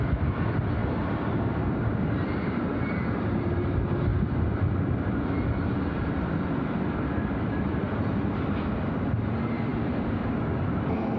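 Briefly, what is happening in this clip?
Train running along the track, most likely hauled by a diesel locomotive: a continuous rolling rumble from the rails.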